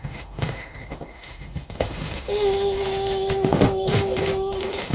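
Scissors slitting packing tape along the seam of a cardboard box, with crinkling, ripping tape noise and scattered clicks of the blades. About halfway in a steady, even tone starts and holds for about two and a half seconds.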